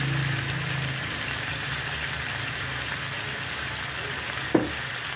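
Chicken adobo pieces frying in hot oil in a pan, a steady sizzle. One short sharp click near the end.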